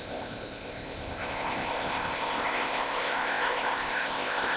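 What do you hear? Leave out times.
Gauge 1 live steam tank locomotive running on its track.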